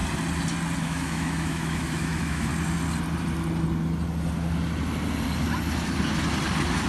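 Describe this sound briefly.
Diesel engine of a Kaset Pattana rice combine harvester, a Hino 195 turbo, running steadily under load while it harvests. It gets steadily louder as the machine comes closer.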